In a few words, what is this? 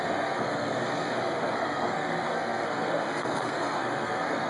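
background hiss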